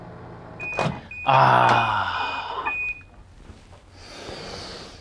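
Microwave oven humming, then beeping several short times at one high pitch over about two seconds to mark the end of its cooking time. A loud wordless vocal sound comes in over the beeps.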